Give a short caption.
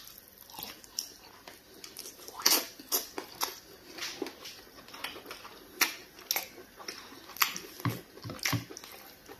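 Close-miked chewing and biting of soup-coated chicken and fish, with many short, sharp wet mouth clicks scattered throughout.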